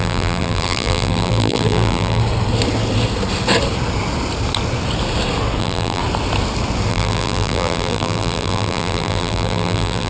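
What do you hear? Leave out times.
Steady outdoor background noise with a few short clicks and knocks from handling a baitcasting rod and reel.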